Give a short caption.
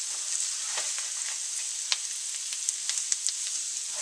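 Chunks of microwave-parboiled potatoes frying in a skillet, a loud steady sizzle.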